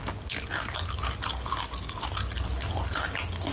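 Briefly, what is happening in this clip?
Close-miked eating: a person chewing and crunching a hand-eaten meal of rice, salted fish and raw greens with sambal, with many short sharp mouth clicks throughout over a steady low hum.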